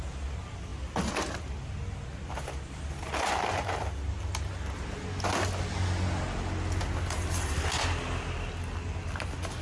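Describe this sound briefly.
Stiff plastic blister packaging of toy sets being handled: scattered crinkles and clacks as the carded packs are picked up off a tile floor and put into a plastic bin, over a steady low hum.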